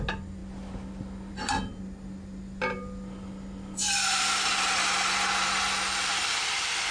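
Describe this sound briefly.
A few utensil clinks.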